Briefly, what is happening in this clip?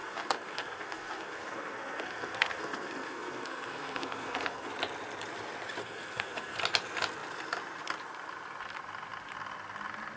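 OO gauge model trains running on the track: wheels clicking and rattling over the rails.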